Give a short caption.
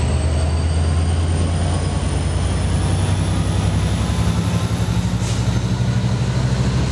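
Amtrak F59PHI diesel-electric locomotive running under power.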